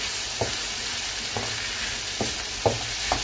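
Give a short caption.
Onions, green peppers and sliced olives sizzling in a frying pan as a wooden spoon stirs them.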